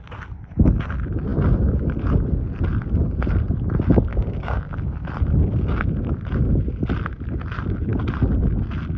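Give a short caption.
Footsteps crunching on a gravel trail at a steady walking pace, with wind rumbling and buffeting the microphone in gusts.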